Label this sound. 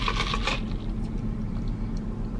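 drinking straw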